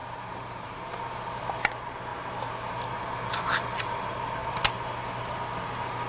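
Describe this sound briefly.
A few sharp clinks and knocks as emptied metal soup cans are handled and set down on a kitchen countertop.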